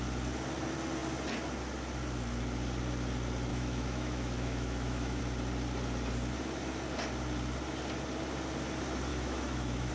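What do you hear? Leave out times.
Kubota U50 mini excavator's diesel engine running while the boom and bucket are worked.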